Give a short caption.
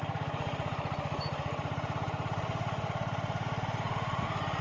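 Motorcycle engine running steadily at low road speed.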